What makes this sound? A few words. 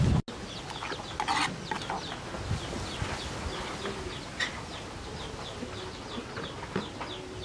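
chicken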